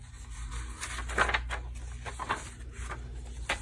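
Paper pages of a handmade junk journal being turned and handled, giving a few soft rustles and scrapes, the loudest about one and a half seconds in.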